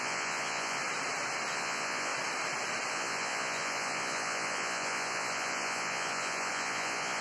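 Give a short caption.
Heavy rain falling steadily: an even, unchanging hiss.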